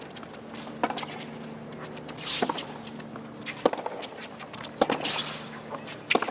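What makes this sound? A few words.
tennis ball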